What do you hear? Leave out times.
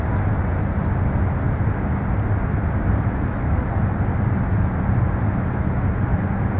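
A steady, unbroken low rumble of outdoor background noise with a faint hum underneath.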